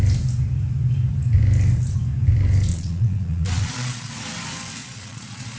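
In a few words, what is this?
loudspeaker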